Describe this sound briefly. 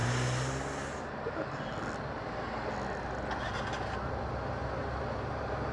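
Slow, congested road traffic heard from a motorcycle creeping along in it: a steady low engine hum over road noise.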